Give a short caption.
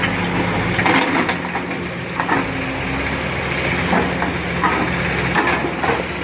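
Kobelco SK480 excavator's diesel engine running steadily as its single-shank ripper tooth tears through hard, rocky ground. Irregular knocks and scrapes come from the tooth striking and dragging stone.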